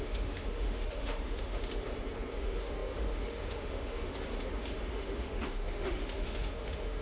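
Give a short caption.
Tram running along the rails with a steady rumble and hum, irregular clicks and knocks from rail joints and switches, and a few brief high-pitched wheel squeals.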